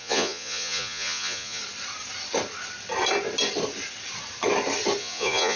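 A steel spoon scrapes and stirs chopped onions frying in oil in an aluminium pot, with a soft sizzle underneath. There are about half a dozen separate scrapes against the pot, the loudest about three and a half seconds in.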